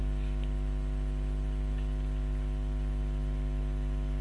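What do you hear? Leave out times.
Steady low electrical hum, like mains hum, built of many evenly spaced tones, with a thin high-pitched whine above it.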